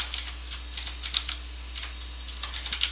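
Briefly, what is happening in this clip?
Computer keyboard being typed on, keys clicking in quick irregular clusters with short pauses between, over a steady low hum.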